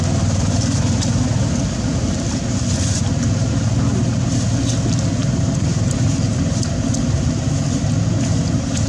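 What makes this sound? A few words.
traffic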